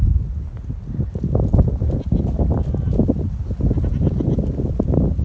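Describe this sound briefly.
Goats bleating repeatedly over a steady low rumble.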